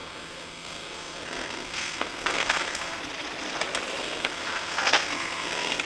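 Mountain bikes rattling past on a rough dirt track: a run of sharp metallic clicks and clinks from their chains and frames, starting about one and a half seconds in, over a steady background hiss.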